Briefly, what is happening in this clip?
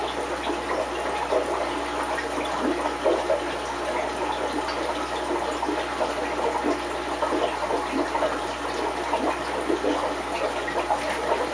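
Aquarium filter water bubbling and trickling steadily, a continuous stream of small splashes.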